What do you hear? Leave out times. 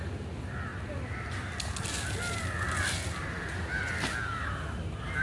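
Crows cawing again and again in short calls.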